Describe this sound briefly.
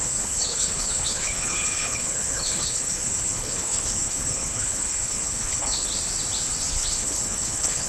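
Steady, high-pitched drone of insects.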